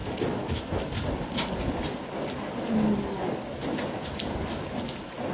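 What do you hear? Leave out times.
Light rain pattering steadily, with scattered small clicks of drops landing nearby.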